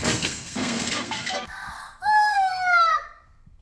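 A loud crash of breaking, like glass shattering, lasting about a second and a half, followed by a high cry that falls in pitch.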